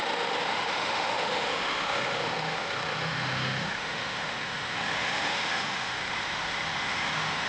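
Corded jigsaw running steadily, its blade sawing through the wooden toe kick of a cabinet base.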